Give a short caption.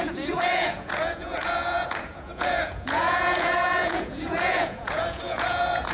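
A crowd, mostly women's voices, chanting slogans in unison in repeated, drawn-out phrases, over a sharp, regular beat.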